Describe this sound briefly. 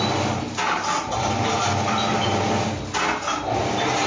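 Automatic vertical pouch packing machine for nuts and spices, mechanically driven with no air compressor, running.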